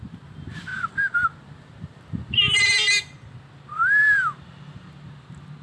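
Common hill myna giving a few clear rising-and-falling whistles and, about two seconds in, a loud harsh call.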